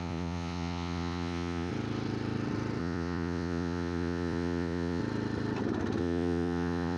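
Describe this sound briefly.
Honda GX340 single-cylinder four-stroke petrol engine of a Bertolini 413S two-wheel tractor running steadily, driving a hammer flail mower attachment through dry grass.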